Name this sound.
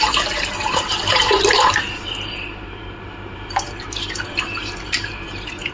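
rice washing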